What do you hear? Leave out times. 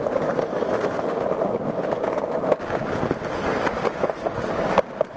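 Skateboard wheels rolling on a concrete sidewalk: a steady rumble broken by frequent short clacks as the boards pass over pavement joints and cracks.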